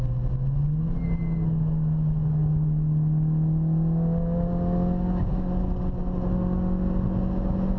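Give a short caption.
Car engine heard from inside the cabin while lapping a track. Its pitch climbs under acceleration and falls away several times, with sudden drops at gear changes.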